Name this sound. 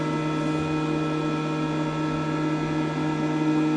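cooling fan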